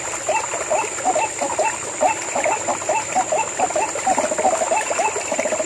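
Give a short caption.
White-breasted waterhen call as played from an MP3 lure caller.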